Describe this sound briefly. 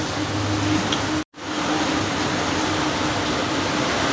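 Steady low hum and hiss of background room noise, like a running fan or appliance.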